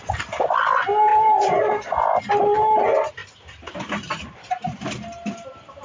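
Chickens calling: two drawn-out calls held at a steady pitch in the first half, then quieter scattered calls and clicks.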